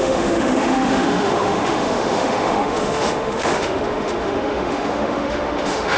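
Masking tape being peeled off a car's painted door sill, a tearing rustle over the first few seconds. Sharp knocks follow, one about halfway through and a louder cluster near the end.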